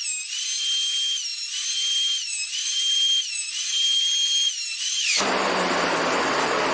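Feed-through wood-surfacing machine running empty with a high motor whine that dips about once a second. About five seconds in, a board feeds in and a harsh rushing noise of the cut takes over.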